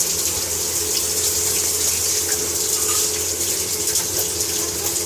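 Tap water running steadily, with a low steady hum underneath.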